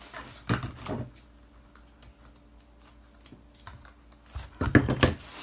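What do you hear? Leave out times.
Clear cellophane gift wrap crinkling and rustling as it is handled around a basket, in irregular bursts, with scissors cutting ribbon.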